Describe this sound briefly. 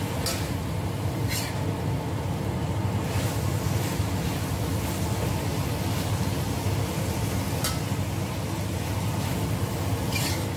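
Tempe in sauce sizzling as it is stir-fried in a stainless steel wok, cooking down until dry.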